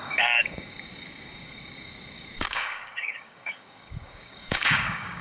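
Two .22 rimfire rifle shots from a Ruger 10/22, about two seconds apart, each a sharp crack that trails off in echo.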